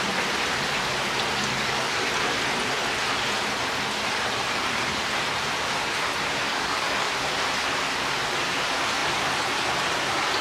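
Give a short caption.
Steady rushing and splashing of running water as supply pipes pour into hatching jars of tilapia eggs and the jars overflow into trays.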